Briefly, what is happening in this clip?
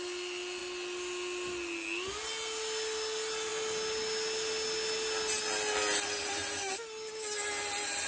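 Dremel rotary tool with a cut-off disc grinding through the sprue of a cast aluminium skull.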